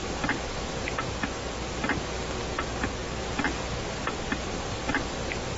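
A clock ticking faintly and evenly, a little more than once a second, over near silence.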